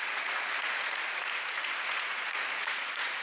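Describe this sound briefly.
Audience applauding, bursting in suddenly and continuing as steady, dense clapping.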